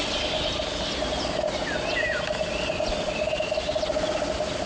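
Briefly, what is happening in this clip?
Songbirds chirping and twittering.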